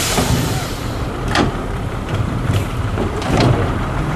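Dump truck's diesel engine running steadily while a load of dirt slides out of the raised tipper bed, with sharp knocks as clumps and rocks drop, about one and a half seconds in and again near the end.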